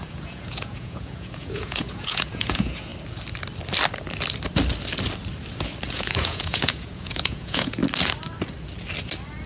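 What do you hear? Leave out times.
Foil wrapper of a Pokémon booster pack crinkling and tearing open in irregular bursts.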